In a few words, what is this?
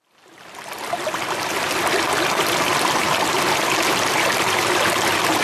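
stream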